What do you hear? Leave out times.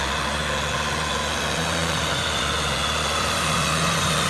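Kubota M6040SU tractor's four-cylinder diesel engine running steadily under load while ploughing a flooded rice paddy, growing louder as the tractor comes closer.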